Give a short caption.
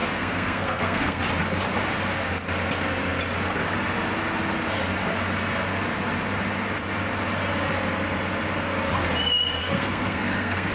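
SANY hydraulic excavator's diesel engine running steadily under load while its bucket tears into a building's masonry, with a few sharp knocks of breaking concrete.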